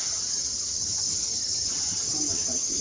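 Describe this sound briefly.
Dense insect chorus.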